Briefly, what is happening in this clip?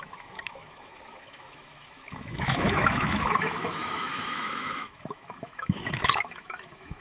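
Scuba diver breathing through a regulator close to the camera.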